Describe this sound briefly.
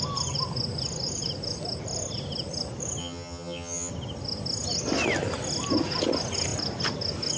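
Outdoor insect chorus.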